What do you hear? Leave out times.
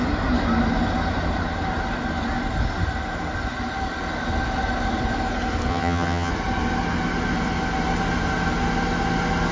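Transport for Wales Class 197 diesel multiple unit running slowly into the platform.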